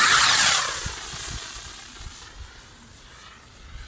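Small firework rocket launching: a loud hissing whoosh that peaks in the first second, then falls in pitch and fades over the next two seconds as the rocket climbs away.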